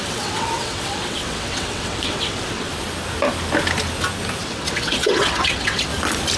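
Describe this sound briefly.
Hands splashing and rubbing pieces of salt fish in a plastic basin of water, with small splashes and drips throughout.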